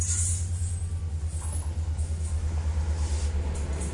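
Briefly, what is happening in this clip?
A locomotive-hauled passenger train passing close along the station track.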